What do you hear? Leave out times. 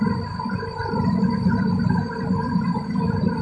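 Diesel engine of the heavy equipment running at idle, an uneven rough rumble, with a steady high whine over it.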